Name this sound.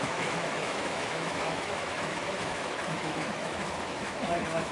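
model train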